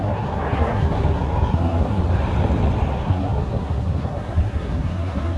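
Kick scooter's wheels rolling on pavement: a steady rumble with a haze of noise above it.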